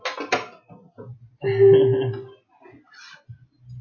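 Cardboard trading-card packaging handled and pulled open, with two sharp rips or snaps about half a second in and light rustling after. The loudest sound is a short held vocal sound from the man opening it, around the middle, ending in a laugh.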